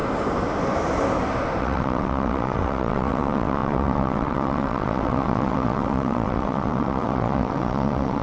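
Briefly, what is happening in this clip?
Car driving on a highway: steady tyre and road noise with wind rush.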